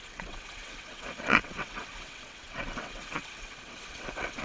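River water running, with a few short splashes and wind rumble on the microphone.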